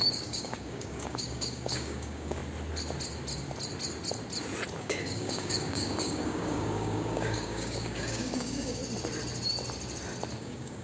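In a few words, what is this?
cricket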